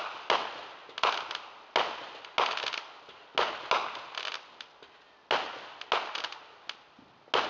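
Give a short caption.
Aerial firework shells bursting one after another.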